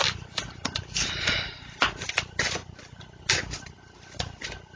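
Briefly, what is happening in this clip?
A deck of oracle cards being shuffled by hand: a quick, irregular run of soft card slaps and flicks.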